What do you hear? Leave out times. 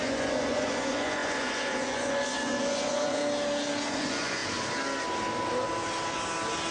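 Several racing snowmobile engines running on the ice oval, each at its own pitch, rising and falling slowly as the sleds circle.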